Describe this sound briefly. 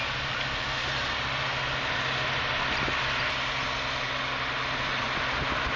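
Fire brush trucks' engines running steadily.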